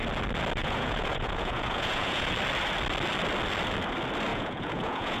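Loud, continuous rushing and rumbling noise of a car leaving the road and ploughing into a grassy roadside field, with grass and dry stalks brushing against it. The noise grows louder about one and a half seconds in.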